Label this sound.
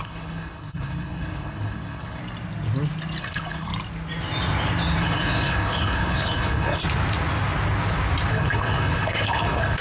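water pouring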